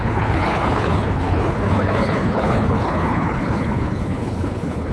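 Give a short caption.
Steady low background rumble of the open air, with no single event standing out.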